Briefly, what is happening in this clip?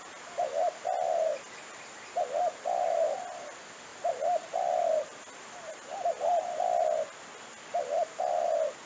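Spotted dove cooing.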